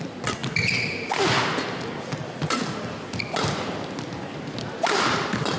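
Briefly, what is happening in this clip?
Badminton rally: rackets strike the shuttlecock about a dozen times at an irregular pace.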